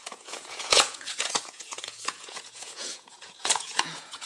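Wrapping crinkling and rustling as a small plastic jar of clay face mask is unwrapped and handled. There is a sharper click about a second in and another near the end.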